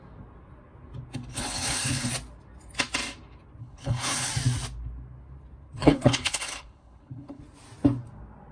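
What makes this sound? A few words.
power screwdriver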